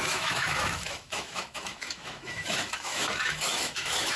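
Metal baking tray scraping and knocking over the brick floor of an old stone oven as it is pushed in with a wooden peel: irregular scrapes and short knocks.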